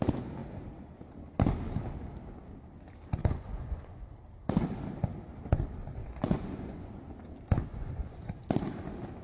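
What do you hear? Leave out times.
Fireworks display.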